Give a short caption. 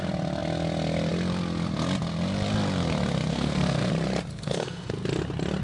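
Several enduro dirt bike engines running at once, idling and revving, their pitch rising and falling.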